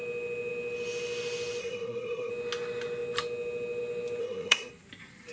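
Scimech Flathone shear-sharpening machine running with a steady hum, with light ticks along the way. About four and a half seconds in there is a sharp click and the hum drops away, comes back briefly, and then the sound cuts off abruptly.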